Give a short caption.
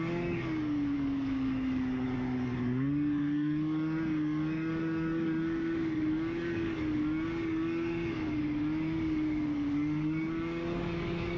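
Snowmobile engine heard on board while riding.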